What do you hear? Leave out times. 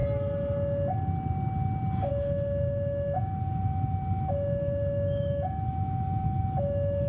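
Level-crossing warning alarm sounding a two-tone signal.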